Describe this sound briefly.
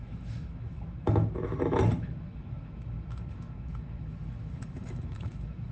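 A ceramic plate set down on a stainless steel counter.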